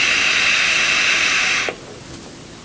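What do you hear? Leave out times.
A long draw on a Joyetech Cuboid Mini sub-ohm vape, its 0.25-ohm stainless steel notch coil firing at 55 watts: a steady hiss of air pulled through the tank and coil.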